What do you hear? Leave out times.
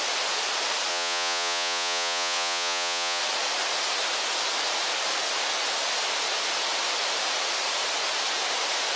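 Steady, unbroken rush of river water pouring over a waterfall and rapids.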